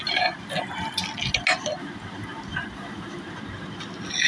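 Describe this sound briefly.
Metal ladle clinking and scraping against a pressure cooker pot and a plate as cooked khichdi is dished up: scattered single clinks.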